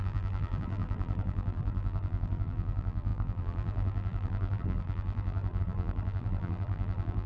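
A small boat's engine running steadily under way, a fast low putter.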